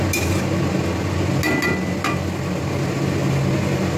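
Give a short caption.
A spatula stirring pointed gourds in a thin, watery gravy in a steel kadai.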